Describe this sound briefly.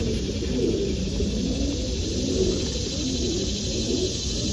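Domestic pigeons cooing over and over, several calls overlapping in a low, rolling coo throughout.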